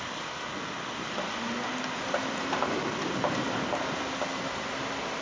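About half a dozen sharp, irregularly spaced knocks from carpenters working on wooden roof trusses, over a steady background hiss. A faint low steady hum comes in about one and a half seconds in.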